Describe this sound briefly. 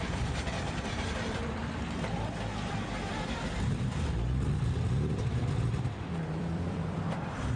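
Ferrari 250 GT Lusso V12.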